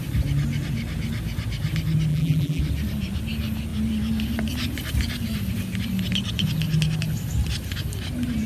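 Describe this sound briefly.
Pug puppy panting, over a steady low hum.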